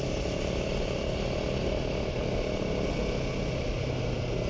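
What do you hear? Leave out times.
A Yamaha R3's parallel-twin engine running steadily while riding at road speed, heard on board with steady wind noise over the microphone.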